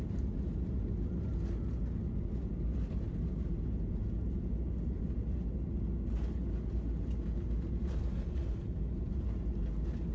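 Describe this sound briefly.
Cabin sound of a Boeing 737-800 touching down and rolling out.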